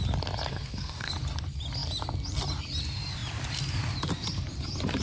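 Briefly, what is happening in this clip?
Cats eating dry food: an irregular patter of small crunching clicks, with faint bird chirps in the background.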